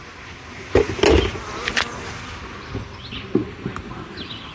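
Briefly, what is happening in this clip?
Honeybees humming faintly around an opened nuc.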